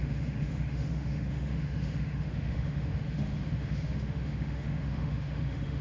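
Steady low engine rumble, running evenly without change.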